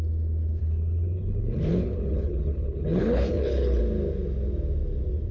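1997 Corvette's LS1 V8 idling, then revved twice while parked: a short blip, then a bigger rev up to about 4,000 rpm that falls back toward idle. Heard from inside the cabin.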